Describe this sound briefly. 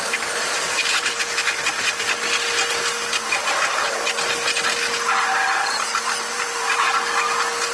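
An electric train's running noise heard from the cab, sped up about eightfold, so it comes out as a high, squealing whir with rapid clicks.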